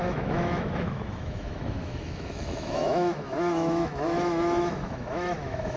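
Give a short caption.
Kids' 50cc two-stroke motocross bikes racing, engines revving, their pitch repeatedly climbing and dropping as the throttle opens and closes.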